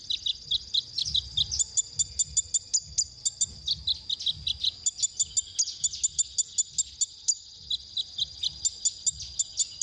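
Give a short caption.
Male Van Hasselt's sunbird singing high-pitched.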